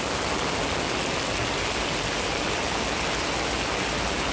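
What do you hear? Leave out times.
Heavy amber-rainstorm downpour pouring steadily onto paved ground and steps, a dense, even rush of rain with no breaks.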